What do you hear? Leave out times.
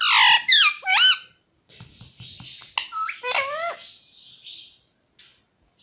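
Male ring-necked parakeet calling and chattering: a fast string of short, swooping whistly calls and speech-like babble.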